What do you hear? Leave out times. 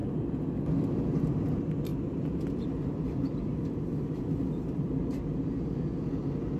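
Steady low roar of a jet airliner in cruising flight, engines and rushing air heard inside the cabin, with a few faint ticks.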